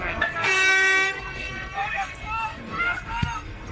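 A single steady horn blast, held at one pitch for just under a second, near the start, over the voices of shouting spectators.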